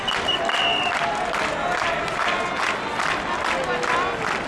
Piazza S.Giovanni
A trumpet starts to play...